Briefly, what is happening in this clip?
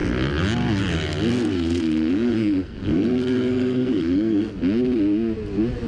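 Motocross bike's engine heard on board, revving up and down again and again as the rider works the throttle and shifts.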